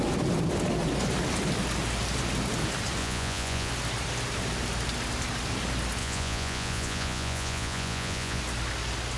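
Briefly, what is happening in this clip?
Thunderstorm: steady rain hissing throughout.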